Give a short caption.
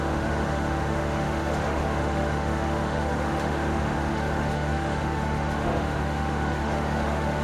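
Honda ST1300 Pan European motorcycle's V4 engine running at a steady cruise, a level drone mixed with riding noise, with no change in pitch or loudness throughout.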